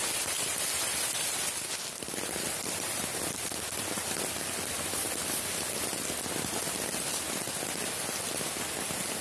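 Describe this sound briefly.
Steady rain falling on the hammock's tarp overhead, heard from underneath: a constant hiss with many separate drop hits.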